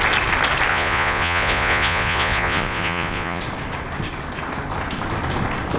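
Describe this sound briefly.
Audience applauding.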